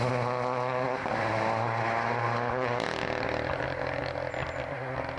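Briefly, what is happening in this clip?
Renault Clio rally car engine running hard at high revs.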